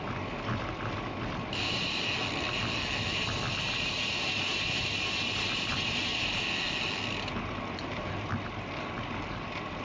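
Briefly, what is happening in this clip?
Wind on the microphone and the rolling noise of a road bike on a concrete road, with scattered light clicks.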